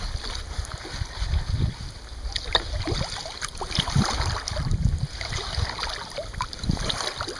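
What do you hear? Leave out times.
Wind buffeting the microphone as a low rumble, with water lapping and splashing irregularly against a kayak's hull on choppy water.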